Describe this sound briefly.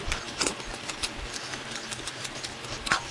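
Close-miked eating sounds, sped up: a quick, irregular run of wet clicks and smacks from chewing and from fingers picking at a whole fried fish.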